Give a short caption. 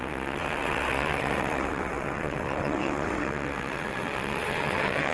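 Road noise heard from inside a moving car on a wet highway.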